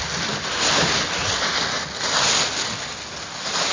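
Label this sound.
tissue paper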